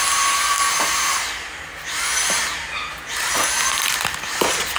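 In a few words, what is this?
machine noise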